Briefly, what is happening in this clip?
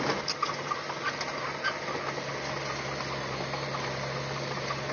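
Komatsu D20P bulldozer's diesel engine running steadily under work.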